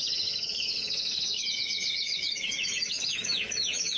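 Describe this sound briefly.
Canaries singing: long, rapid trills and chirps, one run of repeated notes following another without a break.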